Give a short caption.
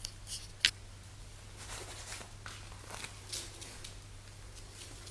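Border Terrier puppy moving about and chewing a slipper on a tiled floor: faint, scattered clicks and taps.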